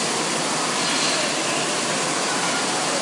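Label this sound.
printing press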